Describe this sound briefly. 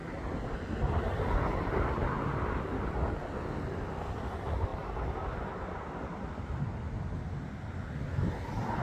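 Street traffic: a steady rumble of passing cars' engines and tyres that swells several times as vehicles go by.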